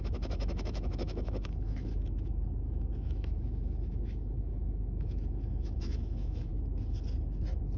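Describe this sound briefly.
A copper penny scratching the coating off a scratch-off lottery ticket, in bursts of quick back-and-forth strokes with short pauses between, over a steady low hum.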